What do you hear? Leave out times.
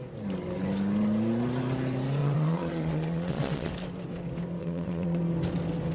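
4x4's engine revving hard while climbing a sand dune.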